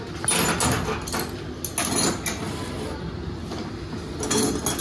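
Metal hand tools clinking and rattling as they are handled, in three short bouts: about half a second in, about two seconds in, and again near the end.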